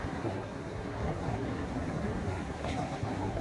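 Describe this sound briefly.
Steady city traffic at a busy intersection: cars and SUVs driving past, with a continuous low rumble of engines and tyres.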